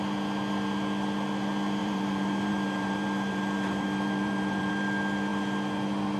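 Creality Ender 3 3D printer running mid-print: a steady whirring hum with a few constant tones over a soft hiss, unchanging in pitch.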